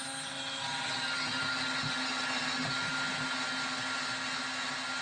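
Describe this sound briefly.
Cordless drill spinning a bit in a home-made 3D-printed router jig against MDF.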